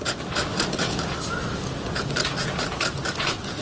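Steel scriber scratching marking lines on a metal locomotive cylinder block coated in layout fluid: a quick series of short, light scrapes, several a second.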